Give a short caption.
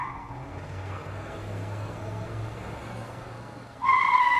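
Muscle car engine running under throttle while its tyres squeal through a series of skids.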